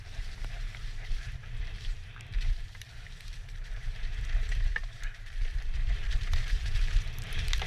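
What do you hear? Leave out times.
Wind buffeting a helmet-mounted camera on a fast mountain-bike descent, a steady rumble, with tyres rolling over a rough, muddy dirt trail and scattered knocks and rattles from the bike.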